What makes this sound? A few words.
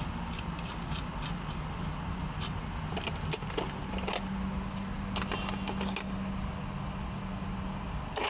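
impact wrench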